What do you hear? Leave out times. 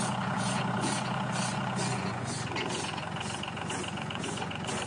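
Single-cylinder diesel power-tiller engine running at a steady chug.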